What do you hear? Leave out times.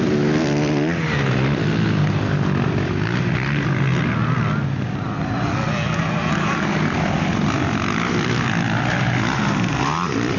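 Motocross bike engines racing, their pitch climbing and dropping over and over as the riders rev up, shift gears and back off.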